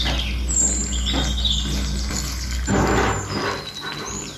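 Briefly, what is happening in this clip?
Frozen green peas dropped by the spoonful onto potatoes and carrots in a clay tagine, landing as soft scattered clicks and rattles, with short high chirping calls in the background.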